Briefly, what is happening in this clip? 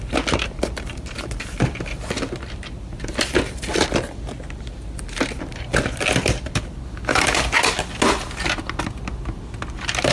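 Hands handling a plastic clamshell VHS case and its cassette.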